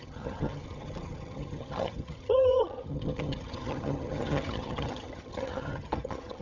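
Hardtail mountain bike rolling down a rough dirt trail: tyre noise with irregular knocks, clicks and rattles from the bike over rough ground. A short, loud, high-pitched wavering tone sounds about two seconds in.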